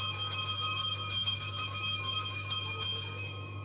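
Altar bells shaken in a rapid ringing peal, marking the elevation of the consecrated host at Mass; the ringing dies away about three and a half seconds in.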